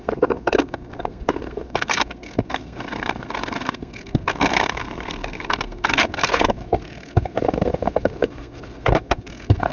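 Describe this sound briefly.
Hands rubbing, scraping and handling plastic sewing machine parts as they are cleaned: irregular scratching and scuffing broken by light clicks and knocks.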